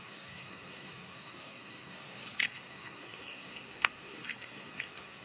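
Eurasian jay feeding at a wooden squirrel feeder: a handful of faint, sharp taps and clicks of its beak pecking against the wood and food, scattered over near silence, the loudest tap a little past the middle.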